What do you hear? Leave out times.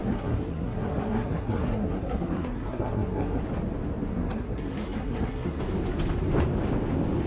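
Gale-force wind on a sailing yacht in heavy seas: a loud, steady rumble of wind over the microphone, with frequent knocks and rattles throughout.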